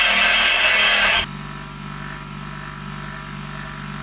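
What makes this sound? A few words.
bench grinder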